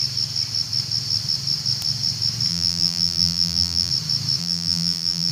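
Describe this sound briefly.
Steady, high-pitched insect trill made of fast, even pulses, running without a break over a low rumble.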